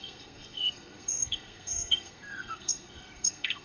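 Small birds calling in short, scattered chirps and brief downward-slurred whistles over a faint outdoor hiss, with a few quick ticks near the end.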